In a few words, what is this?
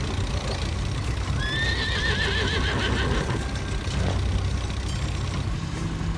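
horse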